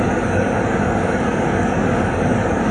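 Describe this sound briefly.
Steady road and engine noise of a moving car, heard from inside.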